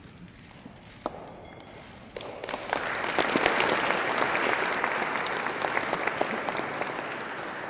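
Audience applauding: the clapping swells in about two seconds in, is loudest a second or so later, then slowly dies away near the end.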